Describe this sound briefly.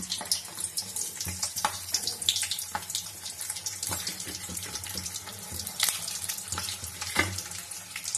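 Stuffed green chillies frying in hot oil in a kadhai, a steady crackling sizzle with a few louder pops as they are laid in.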